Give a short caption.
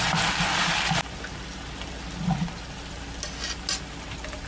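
Pasta sauce with onions sizzling in a frying pan while a spatula stirs and tosses it.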